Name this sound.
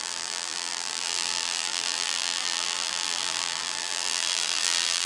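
film rewinding machine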